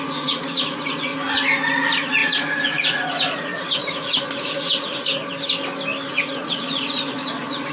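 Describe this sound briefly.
A crowded flock of chicks peeping without pause, many short high cheeps overlapping.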